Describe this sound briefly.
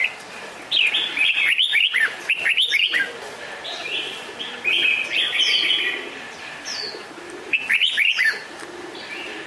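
Red-whiskered bulbul singing.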